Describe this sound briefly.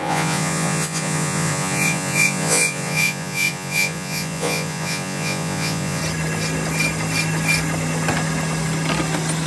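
Metal lathe running with a brake caliper guide pin turning in its chuck: a steady motor hum with a quick run of repeating ticks.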